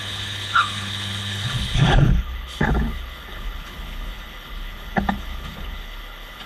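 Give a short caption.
Fanuc Robodrill CNC mill running its spindle and machining a small plastic part, a steady machine hum broken by several sharp knocks.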